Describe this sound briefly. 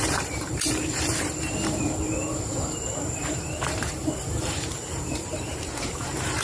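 Hand pruning shears snipping small shoots off a tree trunk.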